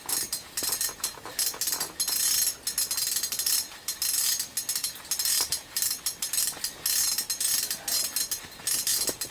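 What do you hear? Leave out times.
Fishing reel on a short ice rod being cranked in stop-start bursts, a dry, rapid clicking and ticking.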